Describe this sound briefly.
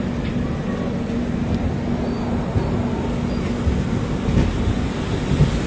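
Passenger coach of an express train pulling out of a station at low speed, heard at the open doorway.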